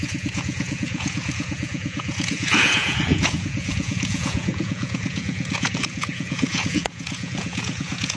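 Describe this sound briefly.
A small engine running steadily with an even, fast pulse, under scattered rustles and snaps of onion leaves being gripped and pulled by hand.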